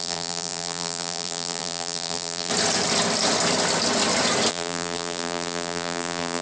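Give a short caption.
Water lifted by the repaired water pump of a Kenstar Little Cooler DX air cooler, gushing and trickling steadily down inside the cooler, with a faint steady hum under it. The pump is now working again and lifting water to the top.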